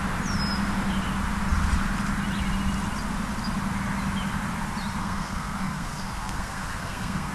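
Outdoor ambience: faint, scattered short bird chirps over a low steady rumble.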